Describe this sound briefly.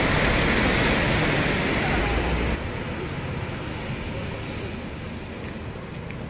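A bus driving through floodwater close by, its engine running and its wheels throwing up splashing water, loud and steady.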